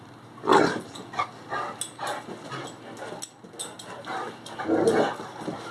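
English Mastiff making a string of short vocal sounds as it spins in circles: a loud one about half a second in, quicker shorter ones after it, and another loud run near the end. Light clicks come in between.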